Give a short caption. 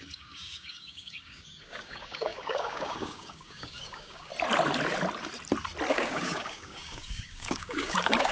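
Paddle strokes from a stand-up paddleboard.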